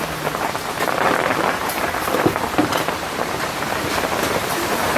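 Steady heavy rain falling on the surroundings, with a few scattered clicks and scrapes of hands working coarse salt over a catfish in a stainless steel bowl.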